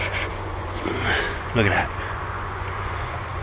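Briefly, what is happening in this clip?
Wooden beehive boxes and frames being handled: scattered clicks and scrapes.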